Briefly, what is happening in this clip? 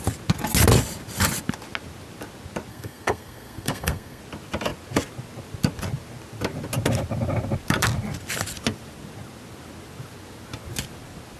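Small plastic kit parts and hobby tools handled on a workbench: scattered sharp clicks and taps with brief rustling, busier in a few short stretches.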